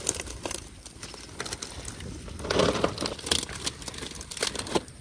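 Crinkling and rustling of a plastic sack and a nylon fishing net being handled as fish are sorted from the net into the sack, with scattered small clicks and a louder stretch of rustling about halfway through.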